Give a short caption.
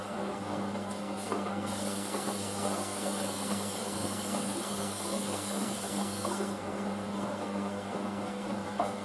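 Hoover DYN9144D3X washing machine running mid-cycle.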